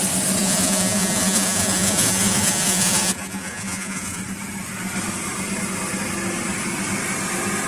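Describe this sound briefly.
CNC metal spinning machine at work: the spindle turns the sheet-metal blank on its mandrel while the forming roller presses along it, giving a steady hissing rush over a low hum.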